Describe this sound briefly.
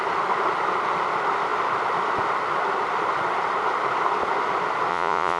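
Steady rushing of a creek's flowing current, an even hiss without a break.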